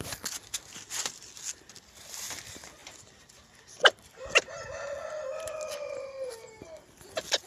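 A rooster crows once: a single call of about two and a half seconds that drops in pitch at its end. Before and after it come sharp knocks and rustles from a baby badger nosing at the phone. The loudest knock comes about three and a half seconds in, just before the crow.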